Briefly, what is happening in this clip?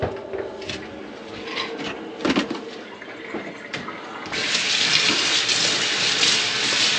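Scattered knocks and clatter at a kitchen sink.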